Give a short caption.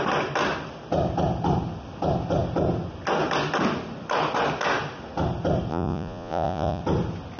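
Hand claps and taps by a few people, a steady run of sharp strokes grouped in a rhythm.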